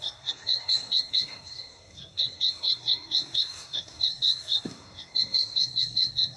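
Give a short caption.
Grey francolin chicks cheeping.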